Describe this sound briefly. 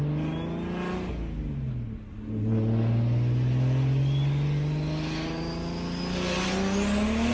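A car engine under hard acceleration through the gears with no-lift (flat-foot) shifts, heard from inside the cabin.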